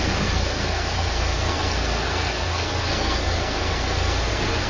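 Fiat Barchetta roadsters' four-cylinder engines idling in a queue, a steady low rumble with no clear changes.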